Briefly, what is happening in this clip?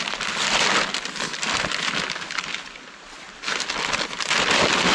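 Green nylon sheet rustling and crinkling in irregular bursts as it is pulled out of a bag, shaken open and spread on the ground.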